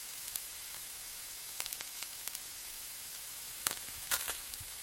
Sound effects > Objects / House appliances
Sizzling food 01
Cooking, Food, Household, Kitchen